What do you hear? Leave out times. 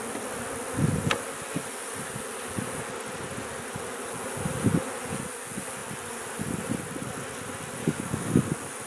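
Honey bees buzzing steadily around an open hive, with a few light clicks and knocks as a hive tool works the wooden frames.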